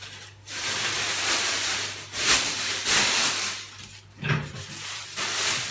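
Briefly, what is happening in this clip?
Chef's knife slicing an onion held in the hand over a bowl, with a few sharp clicks of the blade or utensils.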